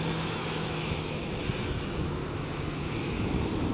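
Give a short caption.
Boeing 737-800's CFM56 jet engines whining at taxi power as the airliner rolls past, over a steady low rumble.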